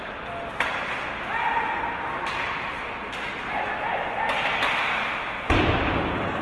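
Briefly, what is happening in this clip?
Ice hockey game play: scattered sharp clacks and knocks of sticks and puck.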